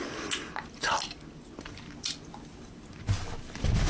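Close-up chewing and biting of a KFC Double Down, fried chicken and cheese, with scattered wet mouth clicks and smacks. A louder low thump and rustle comes near the end.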